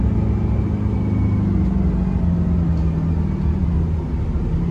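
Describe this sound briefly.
Cabin sound of a Grande West Vicinity CNG bus under way: its Cummins B6.7N natural-gas engine running steadily with road rumble.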